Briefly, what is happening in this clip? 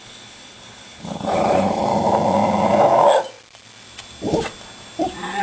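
A Shiba Inu 'talking' in growly grumbles.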